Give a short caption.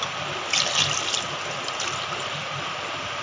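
Water poured from a jug into a plastic measuring cup and tipped into a steel pan of sugar, cup after cup.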